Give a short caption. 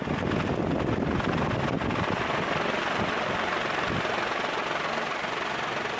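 Montgomery Ward Evergo Model E-3 industrial ceiling fan running at speed: a steady rush of air from the spinning blades over the motor's hum.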